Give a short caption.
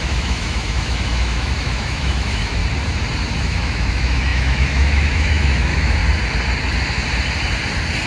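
Steady outdoor city background: a low, fluctuating rumble of distant traffic with a fainter hiss above it.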